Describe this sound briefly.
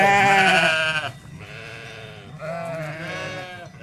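Sheep bleating, about a dozen quavering calls from several animals, some high and some deep.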